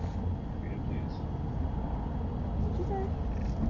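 Steady low rumble of outdoor parking-lot ambience, with a few faint, short bits of distant voices.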